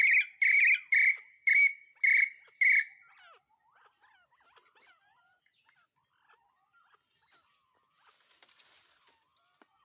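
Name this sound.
partridge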